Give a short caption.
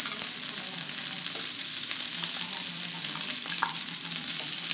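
Pressure-cooked mutton pieces sizzling in hot melted butter in a frying pan as they are laid in, a steady hiss of frying.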